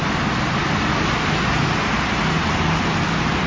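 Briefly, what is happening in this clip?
Steady city road traffic noise.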